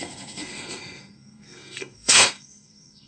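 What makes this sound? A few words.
paintbrush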